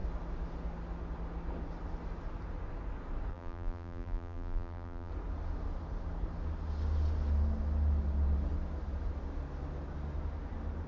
all the mornings of the ... - feb 22 2013 fri
Maribor, Slovenia, 22 February 2013, 07:30